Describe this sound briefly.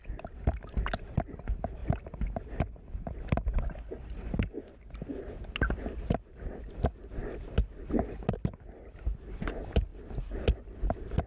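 Water splashing and sloshing heard through a submerged camera as a dog swims.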